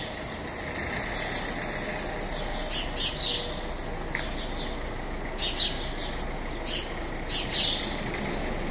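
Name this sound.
birds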